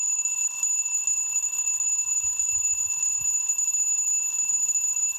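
Alarm clock ringing: one continuous, loud, high-pitched ring that does not let up.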